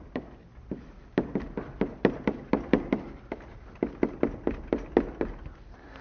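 Chalk writing on a blackboard: a couple of scattered taps, then a quick run of short chalk taps, about four a second, as an equation is written out.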